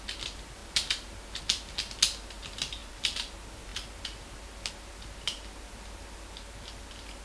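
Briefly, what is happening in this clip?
Sparse plastic clicks and taps from handling a pyraminx puzzle, a Stackmat timer and a computer mouse on a desk.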